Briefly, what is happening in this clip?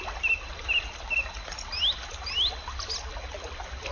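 Outdoor ambience of birds chirping in repeated short calls over a steady faint background, with water being poured into a wok of snails.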